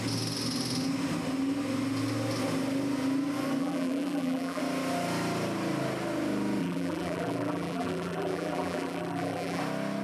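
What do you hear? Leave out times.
GM LS3-based 416-cubic-inch stroker V8 running a wide-open-throttle pull on an engine dyno.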